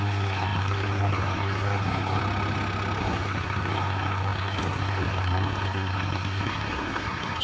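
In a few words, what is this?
backhoe loader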